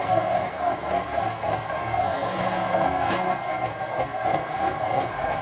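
Braun immersion blender motor running steadily in a bowl, emulsifying oil into a tuna sauce.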